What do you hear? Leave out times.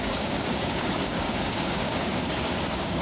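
Shallow river running fast over a rocky bed: a steady, even rush of flowing water.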